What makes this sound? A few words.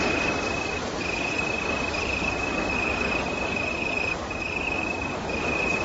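cricket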